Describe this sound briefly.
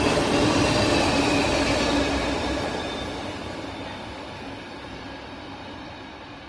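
Freight train tank cars of an oil train rolling past on steel wheels, with a steady tone under the rolling noise.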